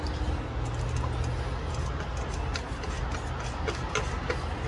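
Flat-blade screwdriver clicking and scraping against the head of a one-way screw as it is turned out of a metal panel, a few light clicks with more of them near the end, over a steady low rumble.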